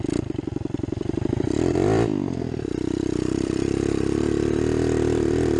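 Kawasaki KLX110 pit bike, big-bored to 143 cc, its single-cylinder four-stroke engine running under throttle with the exhaust pipe snapped nearly in half. It chugs at low revs at first, revs up sharply about two seconds in, then runs steadily, pitch slowly climbing as the bike rides on.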